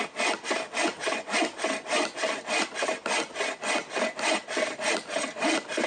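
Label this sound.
hand saw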